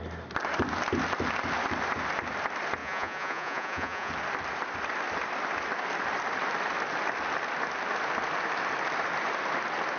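Large audience applauding. The clapping breaks out about half a second in and holds steady.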